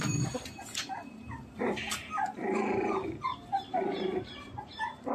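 Small puppies playing together, giving little growls and yips, with a couple of sharp, falling yelps near the end.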